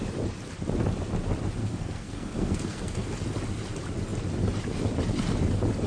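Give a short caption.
Steady wind noise buffeting the microphone over water rushing along the hull of a Catalina 320 sailing yacht under sail.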